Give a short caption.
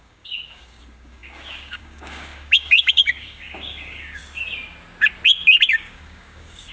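Caged red-whiskered bulbul singing.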